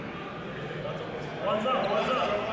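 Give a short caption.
Overlapping voices of a group of men chatting and calling out, with no single clear speaker.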